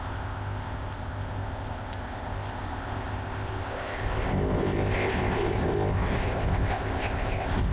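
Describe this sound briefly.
Road traffic.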